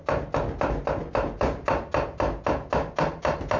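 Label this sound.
mallet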